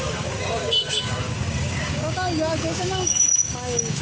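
Street market bustle: people talking over a steady low rumble of passing motor traffic.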